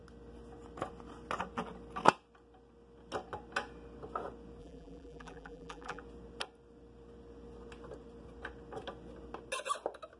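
Scroll saw blade being threaded through a drilled starter hole in the wood and clamped back into the saw's upper arm, with the saw not running: scattered small clicks and taps from handling the blade, clamp and workpiece, the sharpest click about two seconds in.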